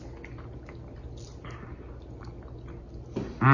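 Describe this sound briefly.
A person chewing a bite of dill pickle, with faint scattered clicking mouth sounds.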